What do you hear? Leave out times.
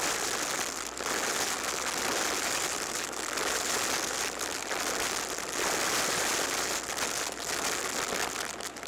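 Shark DuoClean Lift-Away upright vacuum running steadily with a high whine, picking up confetti off a laminate floor.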